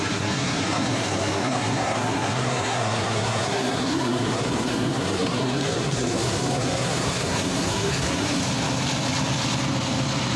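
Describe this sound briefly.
Loaded coal train's rear distributed-power diesel locomotives going by and pulling away, their engines running with a steady drone over the rumble of the coal cars' wheels on the rails.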